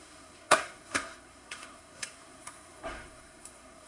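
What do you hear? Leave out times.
Stainless steel cookware clinking as a small cup is handled over a pot and a small pan.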